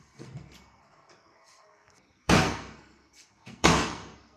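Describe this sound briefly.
PVC kitchen wall-cabinet doors being swung open and shut, making about five sharp knocks against the cabinet body.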